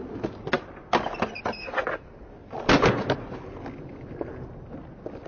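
Skateboard wheels rolling over paving slabs, with sharp clacks of the board hitting the ground, the loudest cluster about three seconds in. The sound cuts off suddenly just before the end.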